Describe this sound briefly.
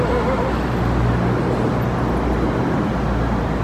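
Steady low rumble and hiss of city road traffic.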